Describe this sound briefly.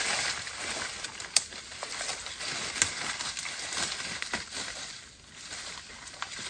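Footsteps crunching through dry leaf litter and brush, with sharp snaps of twigs, growing fainter as the walker moves away.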